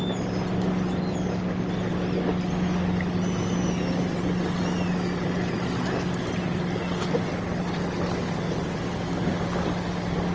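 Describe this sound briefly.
Engine of a sailing yacht motoring under way, a steady low hum, over the hiss of wind and water along the hull.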